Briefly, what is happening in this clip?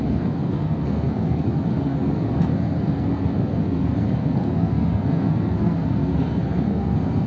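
Inside a city bus as it drives along: steady engine and road rumble.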